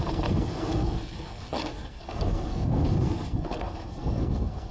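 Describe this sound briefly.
Mountain bike riding fast down a dirt singletrack: the tyres rumble over dirt and roots while the chain and frame rattle and click, surging louder over each bump.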